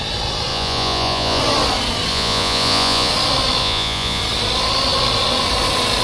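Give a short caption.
Parrot AR.Drone quadcopter's motors and propellers whining in flight, several tones together.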